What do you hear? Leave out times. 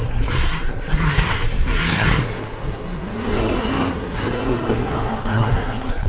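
Off-road race truck engines revving hard again and again, the pitch rising and falling with each throttle stab, as the trucks push through mud and over rock and dirt berms.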